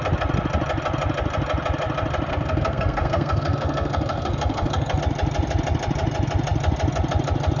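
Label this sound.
engine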